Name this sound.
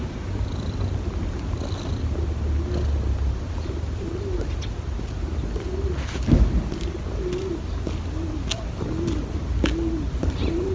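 cat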